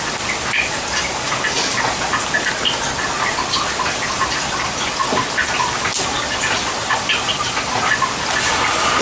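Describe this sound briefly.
Scattered light taps and rubbing of a folded leather case being pressed and handled on a granite slab.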